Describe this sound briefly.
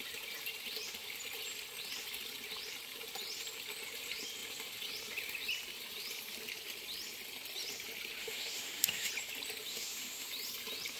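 Forest ambience by a stream: many short, falling chirps from birds and insects repeat high up over a steady wash of running water.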